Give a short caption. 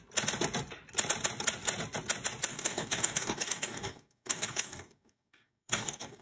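Typewriter keys being struck in quick runs of clacking strokes, with short pauses between bursts.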